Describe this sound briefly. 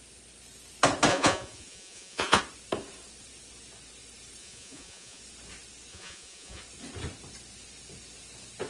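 Diced onions and garlic sautéing in a frying pan on a gas stove: a faint steady sizzle broken by sharp clicks and knocks of a spoon and jar against the pans.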